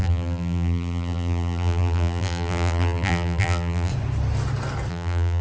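Utensils clinking against dishes and bowls during salad preparation, with a few sharp clicks in the middle, over a steady low rumble.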